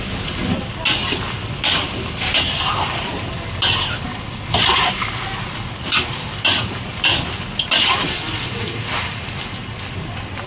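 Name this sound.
wok stirring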